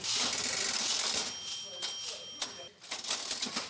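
Rapid mechanical clicking and clattering from the counter mechanism of a lever voting machine being worked on, with a steady high tone lasting about a second in the middle.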